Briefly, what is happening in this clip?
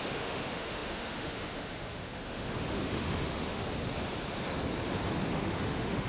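Ocean surf: small waves breaking and foamy water washing up over the sand close by. It swells and eases in surges.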